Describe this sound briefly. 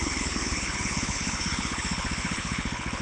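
Engine of a portable bandsaw sawmill running steadily.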